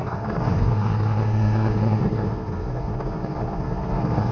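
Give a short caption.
Scooter engine running as the scooter rolls slowly along the street.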